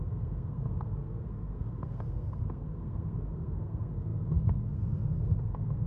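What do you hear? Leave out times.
Car road noise heard inside the cabin while driving at speed.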